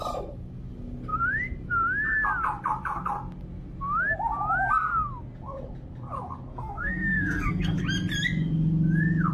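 Common hill myna giving a series of loud, clear whistles, each rising and then falling in pitch, with a few short harsh notes in between.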